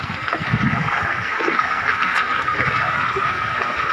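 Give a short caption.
Shallow floodwater flowing over a road and into flooded paddy fields, a steady even hiss of running water with a faint steady tone underneath.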